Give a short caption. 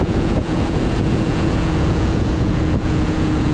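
Sport motorcycle cruising at road speed: wind buffeting the microphone over the steady drone of the engine, which holds a near-constant pitch.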